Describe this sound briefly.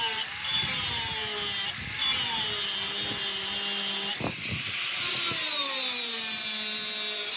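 Electric angle grinder with a sanding disc working rusty plow steel. Its motor pitch repeatedly drops and recovers as the disc is pressed into the metal and eased off.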